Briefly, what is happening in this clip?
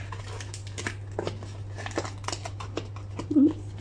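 Crinkling and rustling of a paper sticker sheet and a plastic binder pocket as a small sticker is peeled off and pressed on, with scattered light clicks and taps.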